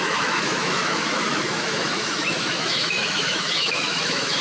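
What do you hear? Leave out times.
Outdoor background: a steady rushing noise.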